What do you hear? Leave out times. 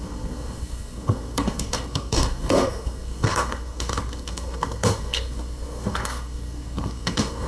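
Plastic LEGO bricks clicking and knocking irregularly as slope pieces are pressed onto a roof section and handled on a tabletop.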